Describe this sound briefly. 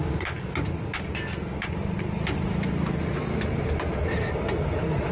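Steel ladle clicking and clinking against a large steel serving pot as chhole is served, over a steady low engine rumble.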